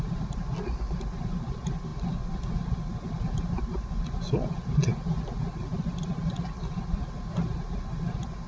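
Steady low hum with a light hiss of background noise, and a few faint computer-mouse clicks scattered through it.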